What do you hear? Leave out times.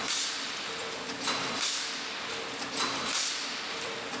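Horizontal form-fill-seal machine that forms zipper pouches from roll film, running through its cycle.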